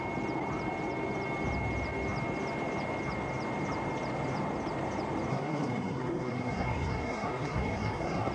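Aircraft engine droning steadily, with a high steady whine and a fast, even pulsing.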